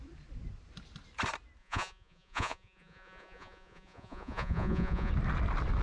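Three sharp single airsoft gun shots about half a second apart. About four and a half seconds in, a loud steady rumbling rustle against the microphone begins.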